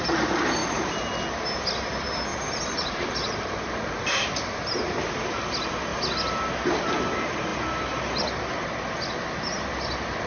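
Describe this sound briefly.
Nova Bus LFS articulated city bus running steadily at low speed and at idle at the curb, with a low rumble.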